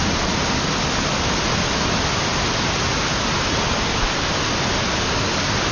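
Spring water cascading in thin streams over a mossy rock ledge and splashing into the pool below: a loud, steady rushing.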